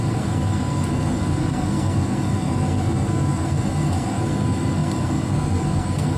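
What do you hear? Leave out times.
Hotpoint heat pump tumble dryer running steadily: a constant low hum with a faint, steady high-pitched tone.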